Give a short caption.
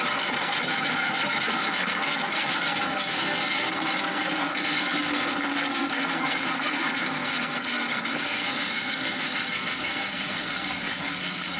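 Onboard sound of an 800-size electric RC helicopter, a Roban Bell 222 scale model, sitting on the ground with its motor, gears and rotor winding down.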